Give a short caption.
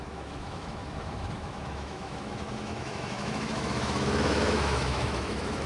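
A car driving past.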